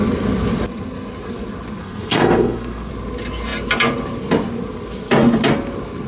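Wood fire in a fireplace hissing, then about seven sharp metal clanks and knocks as the fireplace's screen and glass doors are moved and shut; the loudest come about two seconds in and near the end.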